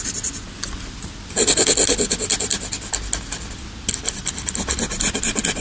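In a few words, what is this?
pencil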